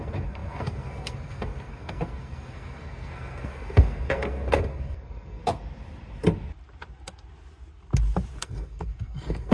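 Refuelling at a gas pump: a steady rushing hiss while fuel runs into the tank, then a string of sharp clicks and knocks between about three and a half and six seconds in as the nozzle is pulled out and hung back on the pump. Two heavy thumps near the end, the last and loudest a car door shutting.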